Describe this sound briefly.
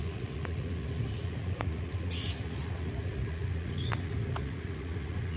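Steady low rumble of car engines on the road.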